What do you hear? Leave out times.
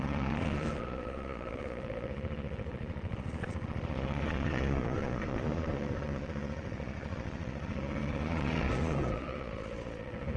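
Motorcycle engine running at low speed as the bike is ridden in slow, tight figure-eight loops, with a steady hum.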